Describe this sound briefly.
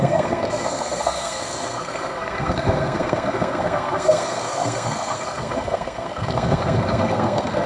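Scuba diver's breathing heard underwater.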